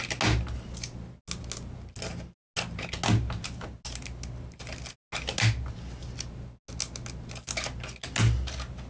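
Hard plastic trading-card cases clacking as cards are cased up: four sharp clacks, about every two to three seconds, with lighter clicks and handling noise between.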